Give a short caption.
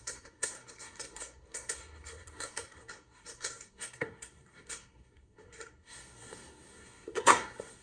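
Hand tools clicking irregularly as the clamp and mounting bolt of a Kawasaki Z900's stock exhaust silencer are loosened.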